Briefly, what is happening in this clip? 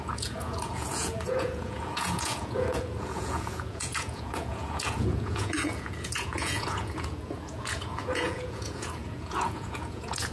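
Metal fork and knife clinking and scraping against a plate while spaghetti is twirled and a hamburger patty is cut, in irregular sharp clicks through the whole stretch.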